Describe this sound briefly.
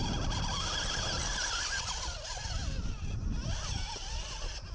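Electric motor and gear drivetrain of a radio-controlled rock crawler whining as it climbs over rocks.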